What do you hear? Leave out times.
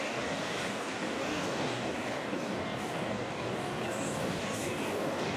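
Double-stack intermodal container cars of a freight train rolling past: a steady rumble of steel wheels on rail with clicking over the rail joints.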